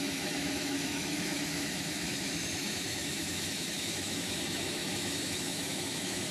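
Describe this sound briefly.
Jet engines of a TAM Airbus A320-family airliner running steadily as it taxis.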